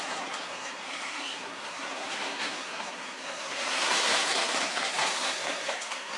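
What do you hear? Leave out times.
Freight cars of a passing mixed freight train rolling by close.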